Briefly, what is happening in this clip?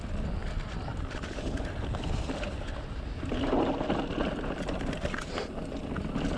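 Mountain bike riding fast down a dirt singletrack: wind buffeting the camera microphone over the rumble of tyres on the trail.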